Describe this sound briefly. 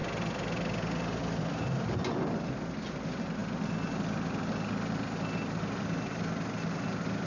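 Combine harvester's diesel engine running steadily.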